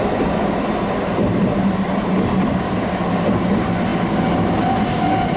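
Tosaden streetcar running on its rails, a steady low rumble of wheels and motor. About four and a half seconds in comes a short hiss, and a steady high tone starts near the end.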